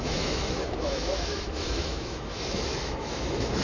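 Steady hiss and low rumble of background noise inside a car cabin, with no distinct event.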